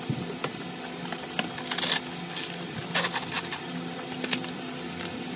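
Foil-paper lid of an instant cup noodle being peeled back, crinkling in a handful of short bursts with a few light clicks, over a faint steady room hum.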